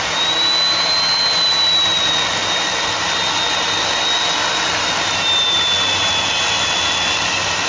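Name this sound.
chainsaw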